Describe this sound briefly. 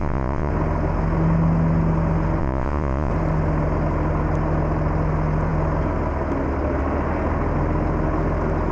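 Diesel engine of a Komatsu D31P crawler bulldozer running steadily.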